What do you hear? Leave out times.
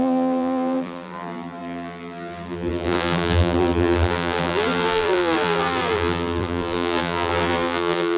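A Lancia Delta S4 rally car's engine fades as it pulls away.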